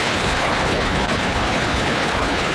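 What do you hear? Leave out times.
Steady rushing outdoor noise with scattered faint taps and crackles.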